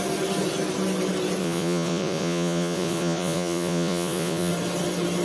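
Electric blender running steadily, whirling a liquid batter of eggs, condensed milk, milk and cream into a vortex; a loud, even whir over a constant low hum.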